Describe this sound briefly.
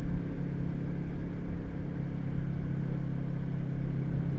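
Yamaha R3's parallel-twin engine through a baffle-less Akrapovic carbon slip-on exhaust, accelerating with rising pitch.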